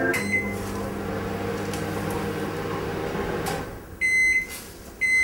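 Microwave oven running with a steady hum that stops about four seconds in, then two short high beeps about a second apart signalling the end of the heating cycle.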